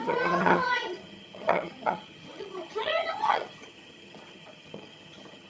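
Indistinct voices talking, with a few light knocks about one and a half seconds in.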